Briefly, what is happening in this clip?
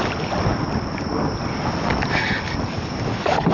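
A hooked redfish being reeled in to a jon boat on a baitcasting reel: water sloshing and small handling ticks, with wind on the microphone.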